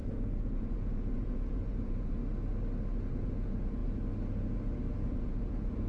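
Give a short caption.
Heavy diesel farm machinery running steadily with a deep engine drone.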